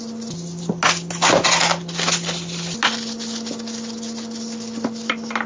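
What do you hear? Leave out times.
Paper shop towels rustling and wiping against a grease-packed CV joint.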